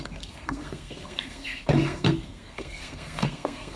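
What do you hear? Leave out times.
Electric drill running in short bursts, driving screws and drilling into thin wooden slats, with the loose wooden strips knocking and rubbing on the workbench between bursts.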